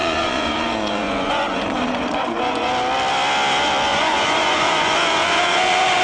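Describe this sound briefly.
Dwarf race car's motorcycle engine running hard, heard from onboard the car.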